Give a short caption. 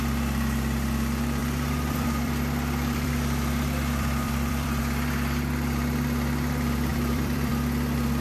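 John Deere 450 crawler's engine idling steadily.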